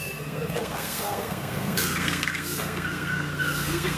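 Steady low hum of a vehicle engine running, with people talking in the background.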